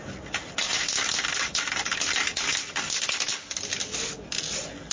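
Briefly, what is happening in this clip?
Aerosol spray-paint can hissing in repeated bursts with brief breaks, along with metallic clicking and rattling.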